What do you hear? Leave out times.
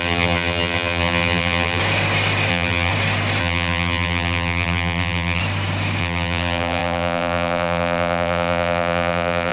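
A FiatAgri 70-90 tractor's four-cylinder diesel engine runs steadily under load while pulling a row-crop cultivator between maize rows.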